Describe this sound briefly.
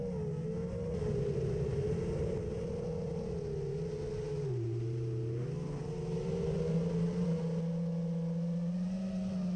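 FPV quadcopter's brushless motors and propellers whining, the pitch gliding up and down with the throttle.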